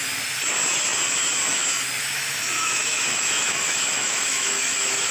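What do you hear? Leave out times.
Machinery running steadily with a thin high whine.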